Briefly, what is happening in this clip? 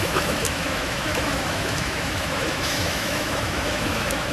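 Bacon and skewered mushrooms sizzling on a wire grill over a wood fire: a steady hiss with a few sharp crackles from the burning sticks.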